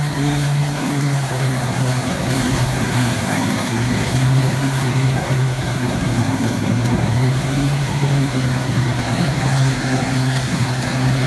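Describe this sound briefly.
Ride-on lawn mower's engine running steadily under load while it cuts through blackberry brambles and tall grass.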